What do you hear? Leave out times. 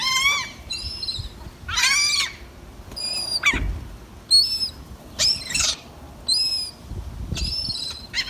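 A flock of gulls being fed, calling.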